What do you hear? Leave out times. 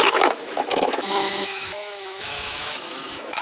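Workshop handling sounds.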